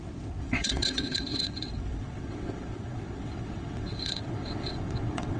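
Light handling clicks and taps on phones and camera held in the hand: a cluster about half a second in and a few fainter ones a little past the middle, over a faint low rumble.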